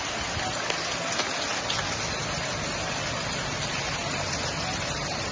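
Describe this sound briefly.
Steady rain falling on standing floodwater, with a few sharper drop hits now and then.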